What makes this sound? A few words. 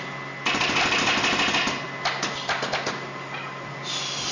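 staple gun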